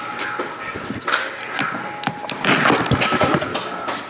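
Hands opening a Panini Plates & Patches trading-card box: a handful of short knocks and scrapes as the box is handled and its lid lifted.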